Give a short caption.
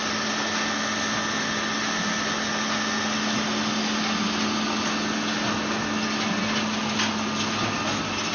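Horizon VAC 100 paper collator line with its SPF-20A stitch-fold unit running: a steady mechanical hum.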